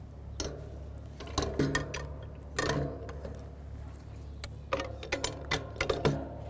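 Clicks and knocks of metal parts as a satellite terminal's interface module is keyed into its tripod bracket and its wing nuts are handled. The knocks come singly at first, then more quickly near the end, over a steady low hum.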